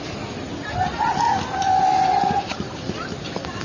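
A rooster crowing once, starting about a second in: a short rising opening, then one long held note.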